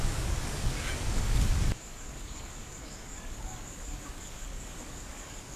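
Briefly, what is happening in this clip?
Outdoor bush ambience: a loud rushing noise with a few faint bird calls.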